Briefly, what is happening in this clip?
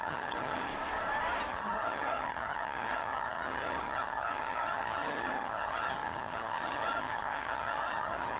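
A large flock of wild geese calling, many honks overlapping in a constant din that grows gradually louder.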